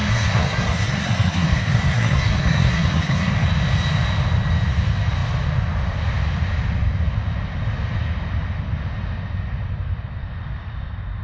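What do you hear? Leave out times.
Boeing 747 freighter's jet engines spooling up to takeoff thrust.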